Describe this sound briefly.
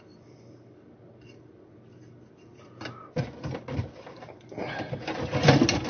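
A few faint clicks.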